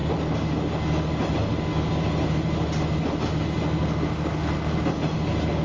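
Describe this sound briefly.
Diesel railcar running along the line, heard from the driver's cab: a steady engine drone with the wheels clicking over rail joints.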